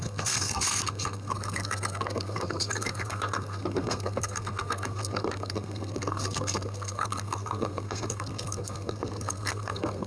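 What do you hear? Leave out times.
A spoon scraping and clinking on a stainless steel plate, with chewing, in many short clicks over a steady low hum.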